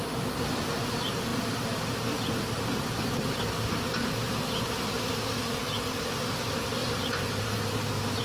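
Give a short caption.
Steady, dense buzzing of a honey bee colony whose hive is being cut out, with many bees in flight around it, and scattered faint ticks.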